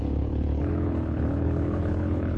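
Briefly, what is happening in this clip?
ATV engine running under throttle, its pitch rising and falling over and over as the rider speeds up and eases off on a dirt track.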